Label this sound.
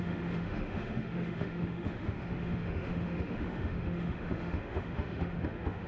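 freight train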